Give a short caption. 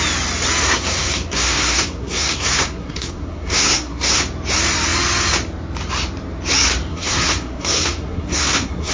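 J.C.K (JC Kawasaki) 2112C cordless drill motor running in reverse in many short trigger bursts.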